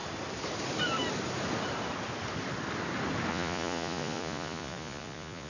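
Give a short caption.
Sea surf breaking and washing on a rocky shore: a steady hiss of waves that swells and eases slowly.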